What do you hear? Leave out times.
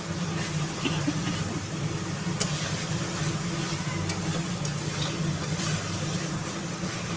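Onion-tomato spice masala sizzling in oil in an aluminium kadai while a metal spatula stirs and scrapes through it, with a few sharp clinks of the spatula on the pan. A steady low hum runs underneath.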